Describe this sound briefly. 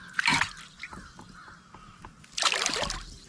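Hooked fish splashing and thrashing at the water's surface beside a kayak as it is brought into the landing net: several separate bursts of splashing.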